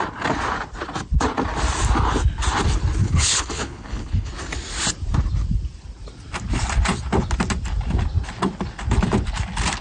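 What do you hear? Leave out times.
Tar paper rustling and scraping against a wooden beehive as it is wrapped around the hive and pressed into place by hand.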